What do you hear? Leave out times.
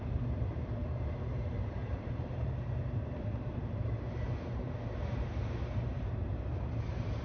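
Autorack freight cars rolling slowly past on steel wheels, a steady low rumble of wheels on rail.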